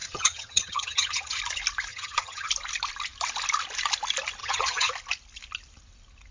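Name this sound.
vibratory tumbler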